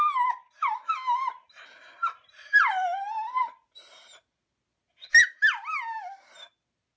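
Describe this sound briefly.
Dog whining and yowling in a string of short, high cries that slide down in pitch, one after another.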